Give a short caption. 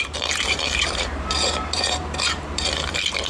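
Metal spoon stirring yogurt into ground spices in a terracotta clay bowl: a quick, uneven run of scrapes and small clinks of the spoon against the clay.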